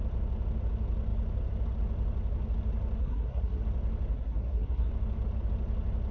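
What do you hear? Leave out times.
Heavy truck's diesel engine idling steadily in the cab while the air compressor builds brake-system pressure.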